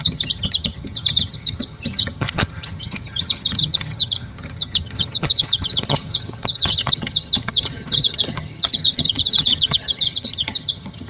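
Domestic chicken chicks peeping: rapid high chirps that come in bursts with short pauses. Sharp knocks come between them, the loudest about two and a half and five and a half seconds in.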